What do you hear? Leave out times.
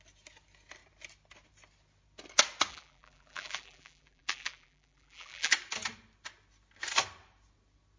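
Plastic clicks and clatter of a broadcast CD cart being handled: a disc is pressed onto the cart's hub and the cart is pushed into the slot of a Denon DN-951FA CD cart player. The sound comes in four short bursts of sharp clicks with quieter ticks between them.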